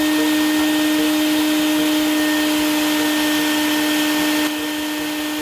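Steady machine drone from the vacuum pump holding the bagged microwave oven under vacuum while the microwave runs, with one strong even hum. It drops a little in level and loses some hiss about three-quarters of the way through.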